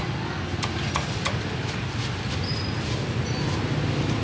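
Steady rumble of street traffic, with sharp knocks scattered through it from a cleaver chopping roast pork on a chopping board.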